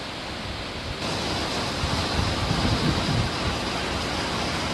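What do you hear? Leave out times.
Rushing water of a rain-swollen stream running high and fast, a steady wash of noise.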